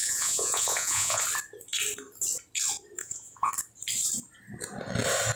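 Wet chewing and mouth sounds of a person eating a big mouthful of rice mixed with dal by hand, in irregular smacks that thin out near the end, with soft squishing of the rice in the hand.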